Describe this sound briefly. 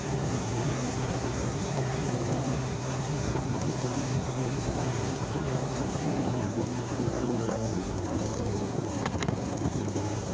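Bajaj Pulsar 220's single-cylinder engine pulling under acceleration.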